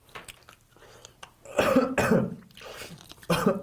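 A man coughing in short bursts, about two seconds in and again near the end, from the heat of spicy fried chicken.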